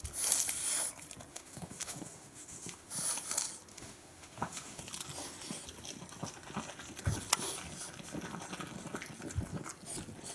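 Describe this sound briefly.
A French Bulldog biting into and chewing crisp Chinese cabbage leaves, in irregular crunches.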